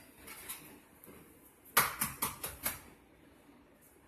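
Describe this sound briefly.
Eggs tapped against the rim of a glass mixing bowl to crack them.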